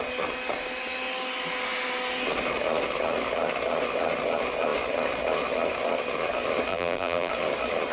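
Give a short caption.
Electric hand mixer running steadily, its beaters whirring through egg whites in a stainless steel bowl, whipping them toward a stiff meringue.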